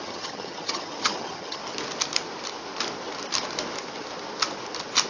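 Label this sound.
Rubik's cube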